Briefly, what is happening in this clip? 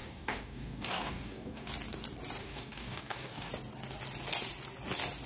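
Scattered clicks, taps and rustles as scissors and a parcel are handled close to the phone.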